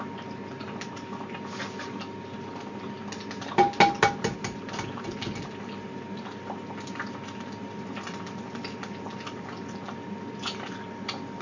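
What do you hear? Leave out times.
Eggs frying in hot oil in a nonstick pan, sizzling with scattered small crackles.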